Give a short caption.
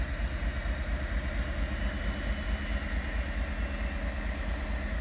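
British Rail Class 56 diesel locomotive's Ruston-Paxman V16 engine running close by with a deep, rapid beat.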